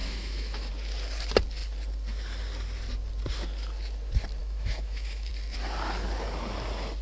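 Steel trowel scraping cement adhesive off a mineral-wool slab, with one sharp click and a few light knocks, over a low steady hum.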